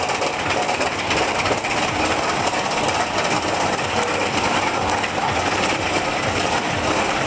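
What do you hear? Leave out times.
Bobsleigh roller coaster train rolling along its elevated track, a steady, even noise of wheels running on the steel trough.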